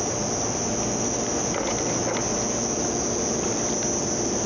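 Steady high-pitched insect chirring, with a couple of faint ticks about two seconds in.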